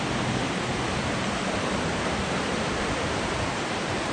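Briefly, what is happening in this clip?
Steady rushing of flowing water.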